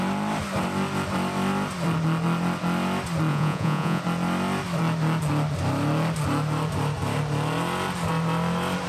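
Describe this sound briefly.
Lowered compact pickup truck engines revving up and down again and again as the trucks drive slowly past one after another.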